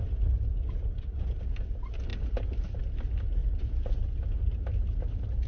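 A vehicle driving along a dirt road: a steady low rumble of engine and tyres, with scattered small knocks and ticks from the rough surface.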